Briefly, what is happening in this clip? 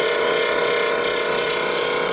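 A block surfacing machine's spinning cutter head is machining the cast-iron deck of a Ford four-cylinder flathead block, giving a steady loud whine with a strong tone.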